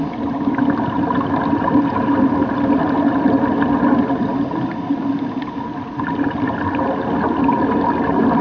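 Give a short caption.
Underwater sound of snuba divers breathing through hose-fed regulators.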